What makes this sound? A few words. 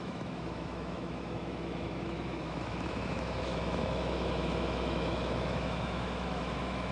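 tractor engine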